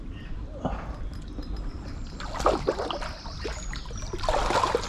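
Shallow stream water trickling and splashing, with sharper splashes about two and a half seconds in and a busier run of splashing near the end.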